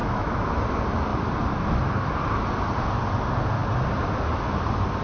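Steady road traffic noise, an even low rumble with no single vehicle standing out.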